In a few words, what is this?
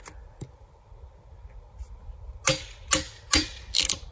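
hammer and chisel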